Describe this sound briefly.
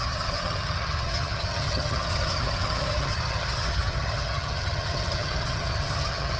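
Massey Ferguson 385 tractor's diesel engine running steadily under heavy load as it hauls an overloaded sugarcane trolley, growing a little louder as it draws near.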